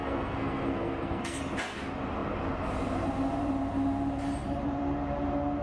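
Colas Rail Freight Class 70 diesel locomotive 70801 passing and pulling away, its GE PowerHaul V16 diesel engine running with a steady droning note. Brief sharp noises cut in about one and a half and two seconds in, and again after about four seconds.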